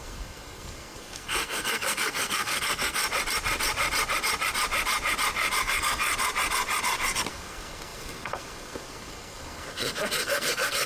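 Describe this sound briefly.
A hand saw cutting through a wooden branch in fast, even back-and-forth strokes, in three bouts with short pauses between, as the branch is cut into firewood lengths.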